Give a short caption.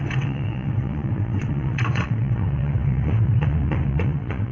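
Clear plastic ruler being shifted and settled on a sheet of paper by hand.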